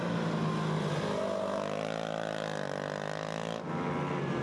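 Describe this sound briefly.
Several racing quad bikes running hard around a track, their engines overlapping and revving up and down, with the pitch repeatedly rising and falling.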